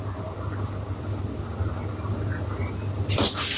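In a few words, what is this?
coloured pencil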